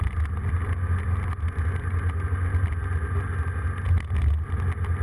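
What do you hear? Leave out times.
Vehicle travelling along a road at steady speed: a continuous low engine drone with road and wind noise on the microphone.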